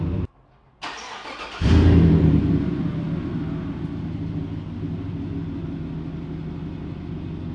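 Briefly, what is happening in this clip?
GMC Sierra 1500 V8 exhaust, breathing through BBK shorty headers, idling steadily.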